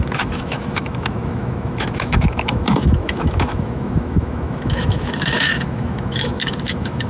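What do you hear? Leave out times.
Toy cars and trucks being picked up and handled on a tabletop, clicking and clattering against each other and the surface in scattered bursts.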